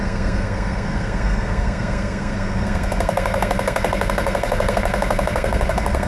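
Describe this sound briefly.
Body-sculpting machine's applicator paddles emitting its pulses in automatic mode.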